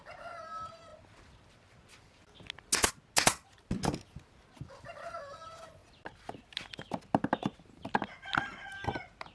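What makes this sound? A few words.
chickens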